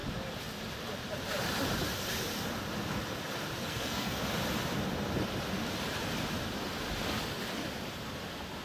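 Storm surf crashing against the seawall and surging over the promenade in a continuous rush of churning water. About a second in, the hiss of spray grows louder. Wind is on the microphone.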